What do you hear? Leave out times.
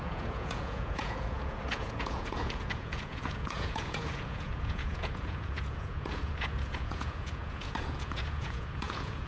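Tennis balls struck by rackets and bouncing on a clay court during a rally: sharp pops at irregular intervals.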